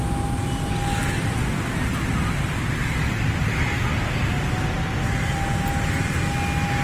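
Steady low outdoor background rumble. A faint thin whine fades out about one and a half seconds in and returns for the last few seconds.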